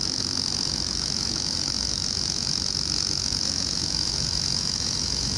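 Insects droning steadily with one unbroken high-pitched buzz.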